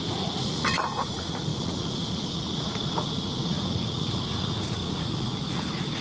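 Steady high trill of crickets in the grass, with a short ringing clink of cookware about a second in and a brief clatter near the end as cockles are stirred into the pan.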